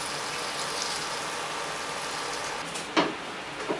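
Onion-tomato masala sizzling steadily in a frying pan as boiled chickpeas are tipped in, followed by two short knocks near the end, likely a wooden spatula hitting the pan.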